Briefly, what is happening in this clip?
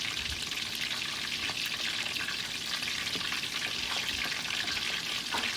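Flour-coated chicken drumsticks frying in hot oil in a stainless steel pan: a steady sizzle with small crackles and pops.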